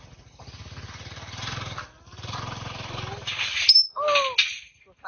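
Small motor scooter engine running with a fast, even low pulse, swelling for a couple of seconds and then falling away about three-quarters of the way in. A short high squeal sliding down in pitch follows soon after.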